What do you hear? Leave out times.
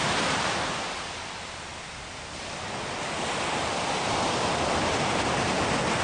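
Ocean surf breaking on a beach.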